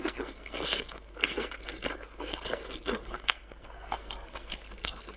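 Close-miked mouth sounds of biting and chewing soy-braised pork intestines: a dense, irregular run of short clicks and smacks with no break.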